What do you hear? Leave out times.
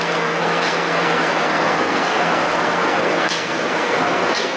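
Kobelco 350 excavator's six-cylinder Hino diesel engine running as it swings a loaded bucket of soil toward a dump truck, a steady working noise with a few short sharp knocks.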